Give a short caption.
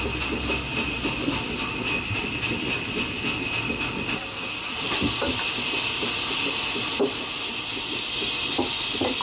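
Sawmill bench circular saw running with a steady high whine, with long stretches of louder hiss as mahogany wood is fed through the blade. A few sharp knocks of wood are heard along the way.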